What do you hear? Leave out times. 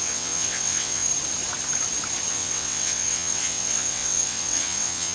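Raccoon feeding on apple pieces.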